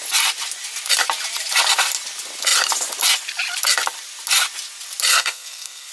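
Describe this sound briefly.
Pencil scratching marking lines on a wooden box along a steel rule.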